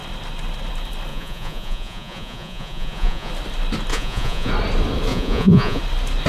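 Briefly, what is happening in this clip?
Footsteps with scattered small knocks and clicks on a debris-covered wooden floor, over a steady background hiss.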